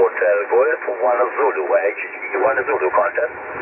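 A distant station's voice received on 2-metre single sideband and heard through the transceiver's speaker: thin, narrow-band speech over a light hiss of radio noise, which cuts off abruptly just before the end as the rig switches to transmit.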